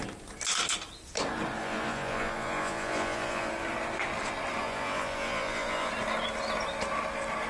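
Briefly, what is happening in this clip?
A couple of sharp clicks as the light switch is worked.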